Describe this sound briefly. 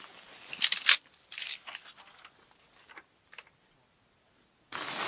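Fabric rustling and crinkling as an Urbanside Protect 3+ car-camping tent and its ground sheet are pulled out of their carry bag.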